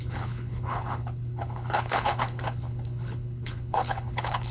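Soft rustling and handling noise as a gold-tone chain crossbody strap is held and adjusted against a shirt, with a light click about four seconds in, over a low steady hum.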